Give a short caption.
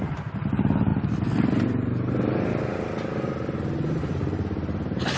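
Motorcycle engines idling with a steady pulse.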